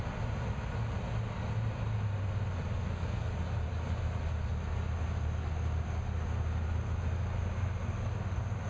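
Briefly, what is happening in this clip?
Rice combine harvester and the tractor pulling a bankout wagon running close by: a loud, steady diesel engine drone over a constant mechanical rush.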